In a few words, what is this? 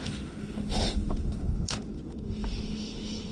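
fishing reel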